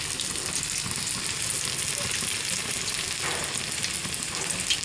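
Masala-coated fish frying in oil in a pan, giving a steady sizzle with fine crackling.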